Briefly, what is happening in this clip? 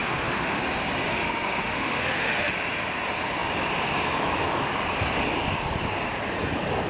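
Steady noise of jet airliner engines. It grows louder.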